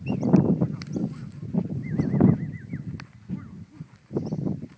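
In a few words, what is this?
sheep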